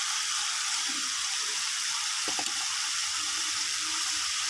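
Tangra fish curry simmering in a wok, a steady bubbling and sizzling hiss as the gravy boils.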